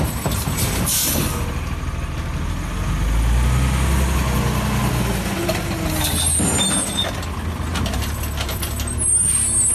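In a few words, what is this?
garbage truck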